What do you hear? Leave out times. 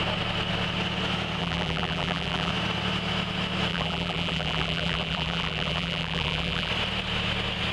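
Lifted Jeep Cherokee's engine idling steadily.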